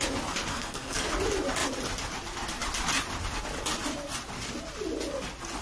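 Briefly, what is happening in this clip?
Several Uzbek tumbler pigeons cooing over and over, with many sharp clicks and taps among them.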